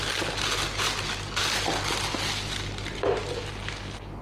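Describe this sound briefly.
A thin plastic piping bag filled with cake batter crinkles and rustles as it is handled and twisted shut.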